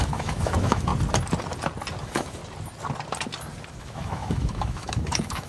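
Hooves of a close-packed herd of Icelandic horses clopping and shuffling on hard ground as they mill about: many irregular knocks, busiest in the first half and thinning out about halfway through.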